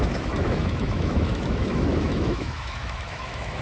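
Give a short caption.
Wind buffeting the microphone of a camera on a moving road bike, mixed with tyre and road noise.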